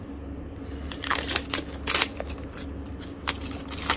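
Plastic shrink wrap crinkling and tearing as it is peeled off a deck of game cards, in irregular rustles and crackles from about a second in.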